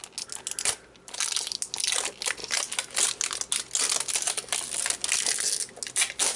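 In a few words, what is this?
plastic wrapper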